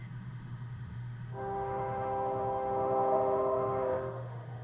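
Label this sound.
horn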